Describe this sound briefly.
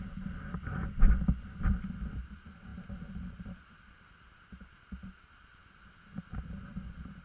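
Uneven low rumble of wind and handling noise on a head-mounted camera's microphone.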